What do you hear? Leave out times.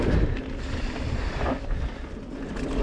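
Mountain bike riding down a dirt trail: wind buffeting the microphone and tyres rumbling over the dirt, with scattered sharp knocks from bumps and a couple of brief lulls.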